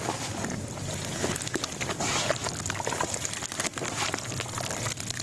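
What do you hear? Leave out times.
Hands crushing and crumbling chunks of dry cement and sand, with a dense, gritty crackle of breaking pieces and falling grit.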